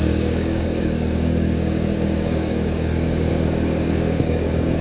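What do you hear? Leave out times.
Gas snowblower engine running steadily.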